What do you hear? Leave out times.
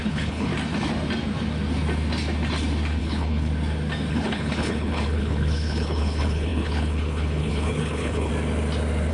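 Bangladesh Railway intercity passenger train rolling slowly past, with a steady low drone and scattered clicks of wheels over rail joints.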